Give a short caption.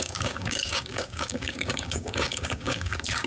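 Close-miked chewing of raw silver pomfret sashimi: many short clicks and mouth sounds.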